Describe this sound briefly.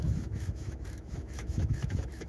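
Ratchet wrench clicking quickly and evenly as a bolt is worked in the engine bay, with cloth brushing against the microphone.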